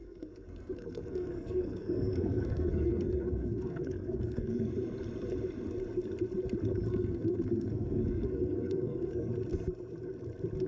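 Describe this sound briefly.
Muffled underwater noise picked up through a camera's waterproof housing.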